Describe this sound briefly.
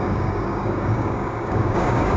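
Steady road and engine noise of a moving car, picked up by a dashcam microphone inside the cabin: an even rumble and tyre hiss.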